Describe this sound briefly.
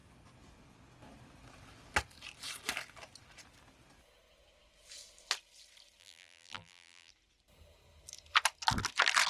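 Car tyre rolling over and crushing brittle objects: scattered sharp cracks.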